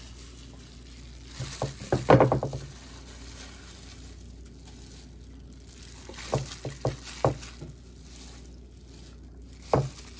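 Marinated pork rib pieces being set down in a glass baking dish, knocking and clunking against the glass in short clusters. The loudest cluster comes about one and a half seconds in, a quicker run of four or five knocks comes past the middle, and a single knock comes near the end.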